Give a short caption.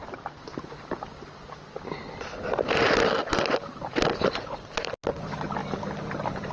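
Steady drone of a distant motorboat engine over wind and lapping water.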